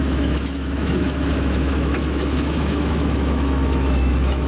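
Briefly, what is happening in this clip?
Volvo EC140B excavator running steadily under working load, with repeated metallic clanks and scraping as its bucket and thumb drag and roll up old chain-link fencing.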